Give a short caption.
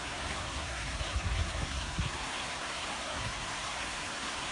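Public fountain's jets falling into the pool, a steady hiss of splashing water.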